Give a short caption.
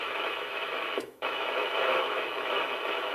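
CB radio transmissions heard through the receiver's speaker: narrow, tinny bursts of garbled voices, each one switching on and off abruptly with silent gaps between them as the squelch closes.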